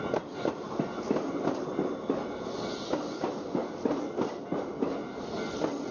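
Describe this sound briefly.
Keihan electric commuter train running through a level crossing, its wheels clattering over the rail joints in a quick, uneven rhythm.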